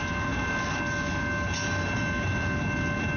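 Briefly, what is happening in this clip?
A CN freight train rolling steadily through a level crossing, a continuous low rumble.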